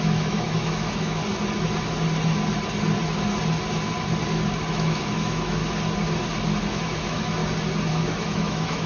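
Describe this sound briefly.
Wake Up electric coffee roaster running with a steady hum from its motor and fan, with a thin high tone held over it, early in a 200 g roast while the beans start to shed chaff.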